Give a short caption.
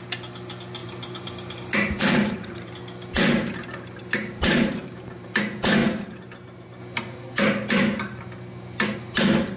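Hammer blows on hot steel at the anvil horn, fullering a sea turtle's flippers.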